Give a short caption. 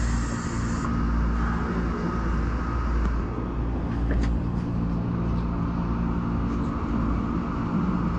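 Tokyo Metro Marunouchi Line subway train running: a steady low rumble of wheels on rail with faint motor hum.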